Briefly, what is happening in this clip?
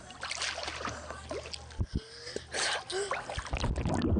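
Water splashing against a phone held at the surface of a swimming pool.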